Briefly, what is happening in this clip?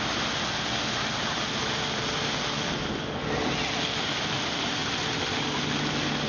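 Engine-driven ice blower running steadily, blasting crushed ice through a large flexible hose to lay artificial snow: a dense rushing hiss over a low machine hum.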